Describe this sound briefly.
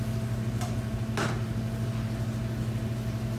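Chopped onion, tomato and peppers cooking in a frying pan stirred with a spatula, over a steady low electrical hum.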